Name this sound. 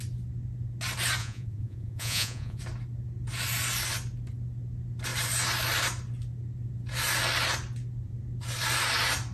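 knife cutting paper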